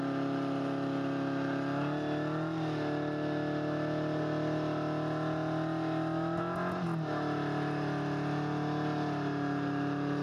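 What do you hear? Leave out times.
Rock crawler buggy's engine running at a steady pitch under load as the buggy climbs a steep rock slope.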